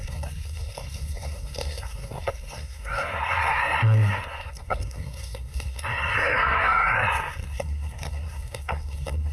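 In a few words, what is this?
puppy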